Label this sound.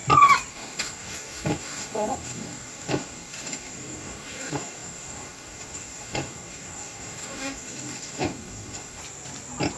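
pig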